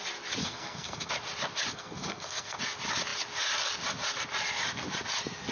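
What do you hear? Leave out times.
A wheel brush scrubbing a wet, soapy alloy wheel: quick, irregular rasping strokes of bristles against the rim and spokes.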